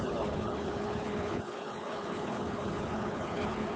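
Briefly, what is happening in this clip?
Truck-mounted crane's engine running steadily with a constant hum while it hoists the bronze statue.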